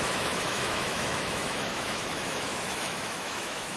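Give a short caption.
Small waves washing up and draining back on a sandy beach, the surf swelling and easing.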